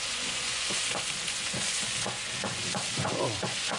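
Mussels sizzling in a hot frying pan, with irregular sharp knocks of a knife chopping basil on a wooden cutting board, coming more often in the second half.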